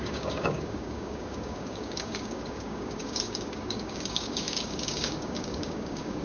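Crisp crust of a deep-fried rice vada crackling as fingers break it apart: a few faint crackles about two seconds in, then a denser run of crackles over the next few seconds.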